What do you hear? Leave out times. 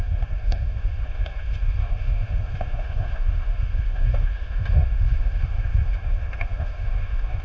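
Muffled underwater rumble of water moving around a camera housing, with a few faint scattered clicks.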